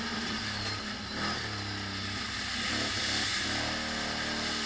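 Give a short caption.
ATV engine running under varying throttle on a muddy trail, its pitch rising and falling, with occasional knocks.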